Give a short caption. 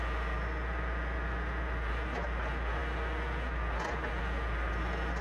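John Deere 410B backhoe's diesel engine running steadily under load while the backhoe arm works.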